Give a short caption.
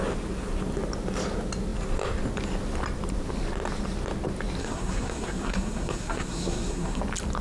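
Close-miked biting and chewing of a strawberry ice cream bar with a pink coating, with a string of sharp cracks as the coating breaks.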